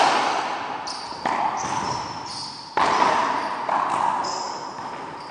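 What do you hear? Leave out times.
Racquetball rally in a glass-walled court: sharp cracks of the ball off racquets, walls and floor, each echoing around the court.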